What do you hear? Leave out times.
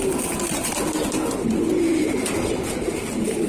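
Tippler pigeons cooing: soft, low, warbling coos.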